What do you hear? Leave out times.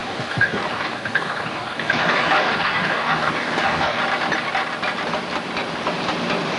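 Automated spark plug production machinery running.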